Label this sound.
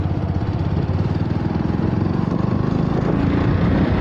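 vehicle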